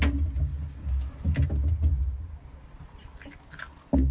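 A hen's egg knocked twice in quick succession on the rim of a bowl to crack it open, over a low rumble. A further thump about four seconds in.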